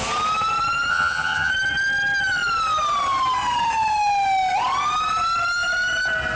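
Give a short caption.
Several fire truck sirens wailing at once, their pitch repeatedly winding up and sliding down, with passing fire engines running underneath.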